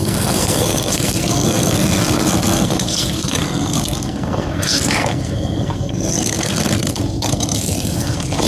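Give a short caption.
Gillnet being hauled by hand into a small boat: the wet mesh scrapes and rustles along the hull, with a few sharp knocks.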